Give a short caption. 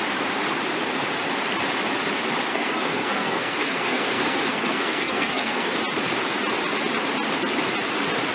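Munzur River mountain water rushing steadily over rocks and through rapids.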